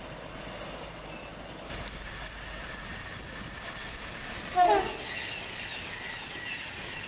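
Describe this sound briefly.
Passenger train passing close at speed, with steady rail and running noise.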